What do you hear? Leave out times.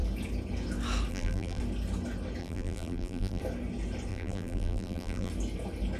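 Steady low hum and room noise.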